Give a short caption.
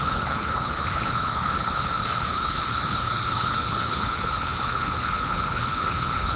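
Chorus of male 17-year periodical cicadas, mostly Magicicada septendecim, calling from the trees to attract females. It forms a steady, unbroken drone with one whining pitch and a hiss above it.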